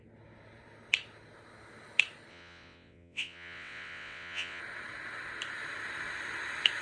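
A person breathing in slowly and evenly for about three seconds, then breathing out steadily for about four seconds, louder than the inhale: a controlled three-in, four-out breathing exercise for horn players. Sharp clicks keep the beat about once a second throughout.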